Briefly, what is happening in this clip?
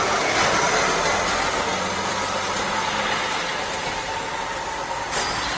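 Class 810 diesel railbus sounding its multi-tone horn.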